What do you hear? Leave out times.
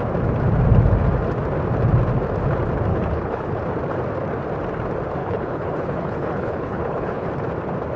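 Waterfall cascading over rocks into a pool: a steady rushing of falling water. A few brief low rumbles rise out of it.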